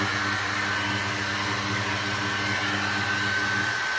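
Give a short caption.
Handheld hair dryer blowing steadily on a wet dog's fur, with a steady high whine over the rush of air.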